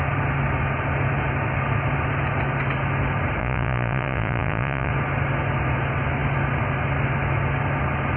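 Chevrolet Monte Carlo's heater blower fan running on high, a steady rush of air through the dashboard vents, heard inside the cabin with a steady low hum beneath it.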